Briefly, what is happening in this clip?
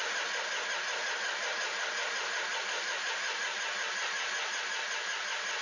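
John Deere 5400's three-cylinder diesel turning over on the starter with the throttle opened toward high idle.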